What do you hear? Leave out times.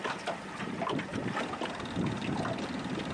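Small boat's outboard motor idling as a faint steady hum, under irregular gusts of wind buffeting the microphone.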